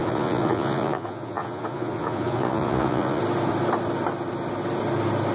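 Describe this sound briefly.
A motor runs steadily with a constant hum.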